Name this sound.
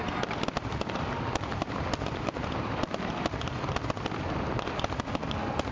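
fireworks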